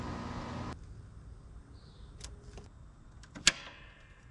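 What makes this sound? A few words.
air conditioner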